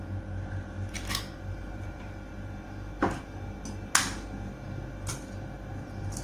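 Eggs being cracked over a ceramic bowl: scattered sharp clicks and taps of eggshell against the bowl. The loudest click comes a little past three and a half seconds in.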